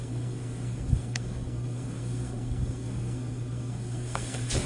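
A steady low hum with a soft thump and a sharp click a little over a second in, and a few light clicks near the end.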